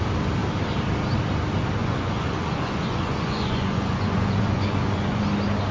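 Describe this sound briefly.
Small monorail car running up its rail, a steady rushing noise with a low hum that comes and goes, slowly getting quieter as it moves away.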